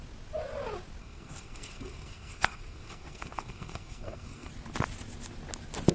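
A domestic cat gives one short call that falls in pitch about half a second in, while mating, then a faint small call later, with a few sharp faint clicks and taps in the second half.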